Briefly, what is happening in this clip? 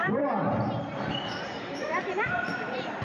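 Basketball bouncing on a hard court floor, with sneakers squeaking and crowd voices echoing around a large covered gym. A couple of the bounces stand out as sharp thumps late in the stretch.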